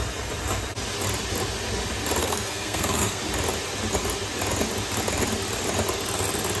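Zephir electric hand mixer running steadily, its beaters whisking eggs and sugar in a glass bowl until the sugar dissolves.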